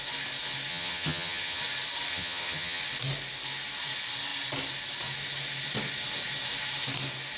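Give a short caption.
Lego Technic mechanical loom running under its electric motor: a steady whir of motor and gears.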